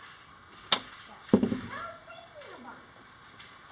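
Pieces of wood knocking on a workbench: a sharp click about a second in, then a louder knock half a second later as a glued stack of wooden propeller blades is set down. A brief wordless hum follows.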